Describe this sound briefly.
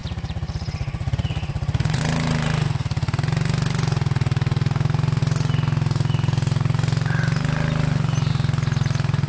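ATV engine running as the machine drags a box-blade implement through packed sandy soil.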